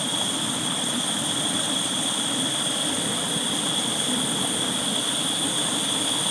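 Optimus Vega canister stove burning with a loud, steady rushing hiss, with a few steady high tones in it. The canister is upright, so the stove is burning gas in its econo mode.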